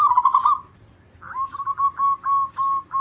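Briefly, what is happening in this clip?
Zebra doves (perkutut) cooing: repeated phrases of quick rippling notes, one phrase following another after short gaps, as if the birds answer each other.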